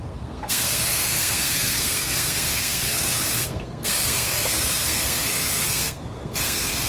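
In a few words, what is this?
aerosol spray can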